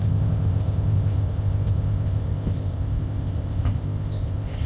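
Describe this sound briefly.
Steady low hum of a ship's engines.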